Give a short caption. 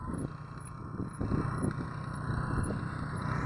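Motorcycle riding along a road: the engine running steadily under a low rumble of wind buffeting the microphone.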